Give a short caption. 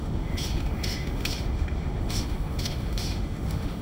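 Outdoor animal chorus.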